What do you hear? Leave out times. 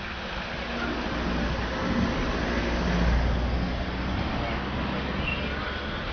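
A motor vehicle passing.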